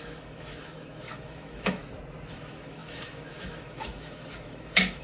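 A spoon stirring soup in the Instant Pot's inner pot, knocking against the pot now and then, with the two loudest knocks about two seconds and five seconds in. A low steady hum runs underneath.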